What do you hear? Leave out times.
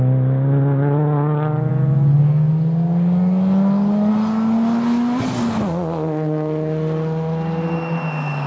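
Mitsubishi Lancer Evolution VIII rally car's turbocharged four-cylinder engine at full throttle, its pitch climbing through each gear and dropping back at every upshift, several times over.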